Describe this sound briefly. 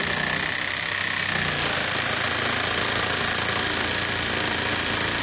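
Cordless jigsaw running steadily while cutting through a particleboard panel.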